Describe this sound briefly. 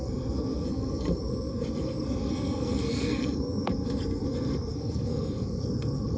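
A steady chorus of insects chirring in the background, with cardboard presentation boxes being handled.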